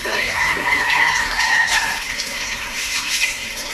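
A rooster crowing once: a single drawn-out call of about two seconds that climbs, holds and then drops away.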